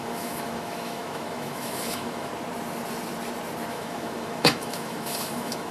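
Soft rustling of fabric binding being handled and stretched out on a cutting table, with a single sharp click a little before four and a half seconds in.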